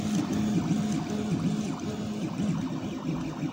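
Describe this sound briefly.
Stepper motors of a home-made 3D printer used as a pen plotter, whirring as they drive the pen over the paper.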